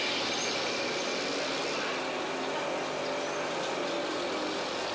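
Steady street traffic noise: car and bus engines running along a busy road.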